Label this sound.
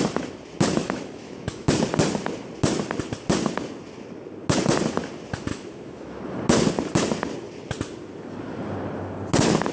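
fireworks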